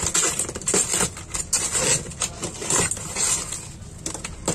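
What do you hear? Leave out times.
Hands rubbing, tapping and peeling at the packing tape on a styrofoam box lid: an uneven run of scrapes and clicks.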